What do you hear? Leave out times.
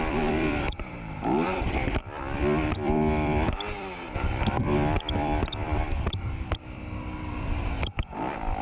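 Motocross bike engine, heard from an onboard camera, revving up and dropping back again and again as the bike is ridden around the track. Frequent sharp knocks and rattles run through it.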